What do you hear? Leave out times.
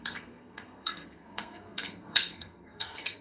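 A spoon tapping and scraping against glass bowls: a string of irregular clinks.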